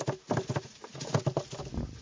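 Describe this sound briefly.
Hazelnut clusters in their leafy husks poured from a plastic bucket into a large plastic barrel.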